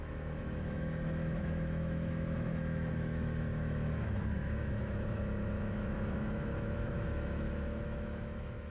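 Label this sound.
motorcycle engine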